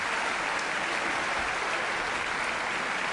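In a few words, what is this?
crowd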